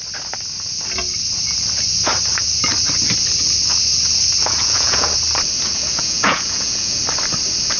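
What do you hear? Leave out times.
Steady high droning of a summer insect chorus.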